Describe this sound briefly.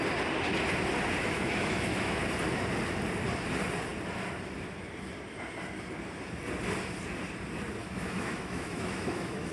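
R46 subway car running at speed through a tunnel, heard from inside the car: a loud, steady rumble of wheels on rail.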